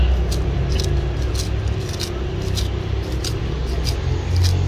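Kitchen knife slicing scallion held in the hand, cut against the thumb, giving short crisp snips about two to three a second over a low steady rumble.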